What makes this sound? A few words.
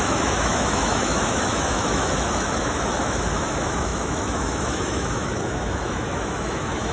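waterfall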